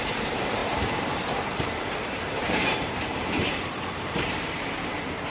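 Hakodate City Tram's Rakkuru low-floor articulated streetcar running along street track. There is a steady rolling rumble, with a few clicks from the wheels about two and a half, three and a half and four and a half seconds in.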